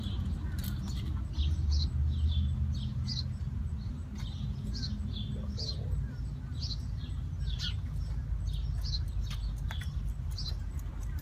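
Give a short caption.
Small birds chirping.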